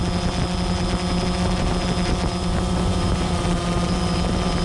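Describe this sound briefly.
Multirotor drone's motors and propellers whining steadily, with a thin high whine over a deeper hum and some wind noise.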